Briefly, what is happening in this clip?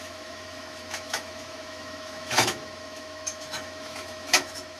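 Steady electrical hum from a stick welder in a small shop, with irregular sharp metallic knocks and clinks as 1/8-inch steel plates are handled and tapped into place.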